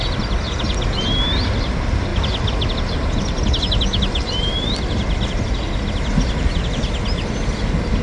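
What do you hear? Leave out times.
Outdoor ambience: a steady low rumble of open-air noise with small birds singing, several short chirps, quick trills and rising whistles.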